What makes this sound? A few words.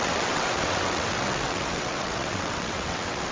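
waterfall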